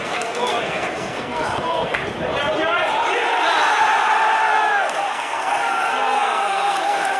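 Football stadium crowd: shouting and chatter during an attack, swelling about three seconds in into a sustained cheer from many voices as a goal is scored from a header.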